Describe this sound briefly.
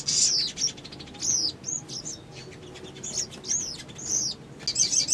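Caged sunbird singing: rapid, high-pitched chirping trills in several long runs, broken by short pauses and scattered single chirps.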